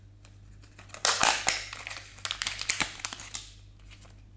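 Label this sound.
plastic wrapper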